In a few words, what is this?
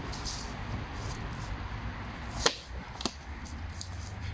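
training weapons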